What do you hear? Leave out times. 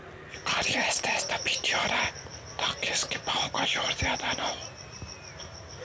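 Quail calls in a field.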